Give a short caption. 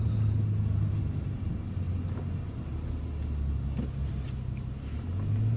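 Bentley's engine heard from inside the cabin, running with a low steady note.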